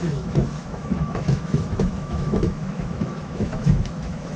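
Irregular knocks and clacks of hiking boots and trekking poles on a wooden plank floor.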